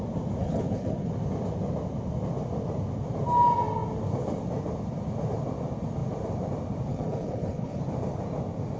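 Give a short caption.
Container freight train rolling past on the rails, a steady rumble of wagons and wheels.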